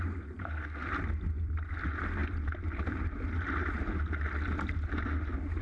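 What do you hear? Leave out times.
Water rushing and splashing around a stand-up paddleboard, heard from a camera mounted low on the board's nose, under a heavy steady rumble of wind and water on the camera housing.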